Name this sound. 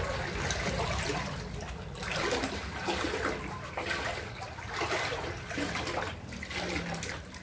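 floodwater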